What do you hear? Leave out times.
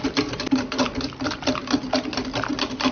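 Wire whisk beating eggs and sugar in a glass bowl.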